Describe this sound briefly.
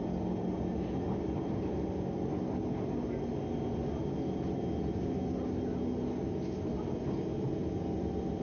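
Singapore MRT train heard from inside a moving car: steady running noise with a constant hum and whine.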